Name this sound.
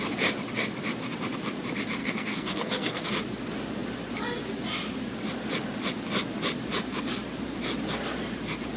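pencil on paper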